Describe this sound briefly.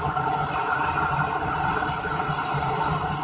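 Jeweller's gas torch burning steadily, its flame heating a red-hot lump of metal in a clay crucible.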